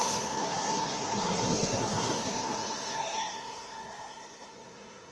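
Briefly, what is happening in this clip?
Double-deck electric suburban train running through the platform at speed.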